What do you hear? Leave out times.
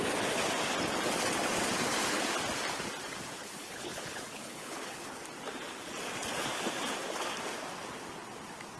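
Small sea waves breaking and washing up on the shore at close range.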